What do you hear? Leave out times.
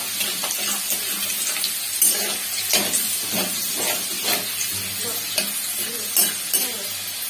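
Oil in a steel kadai quietly sizzling around chopped aromatics, with a spatula now and then scraping and clicking against the metal pan.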